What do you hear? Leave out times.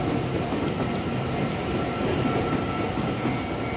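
Taiwan Railways electric multiple-unit trains, among them an EMU800, running past over a level crossing: a continuous rumble of wheels on rail with clickety-clack over the joints. Steady ringing tones from the crossing's warning signal sound throughout.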